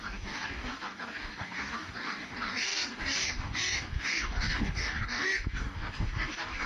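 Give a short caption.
A large flock of domestic ducks quacking in their pen, a dense, continuous chatter of many birds at once.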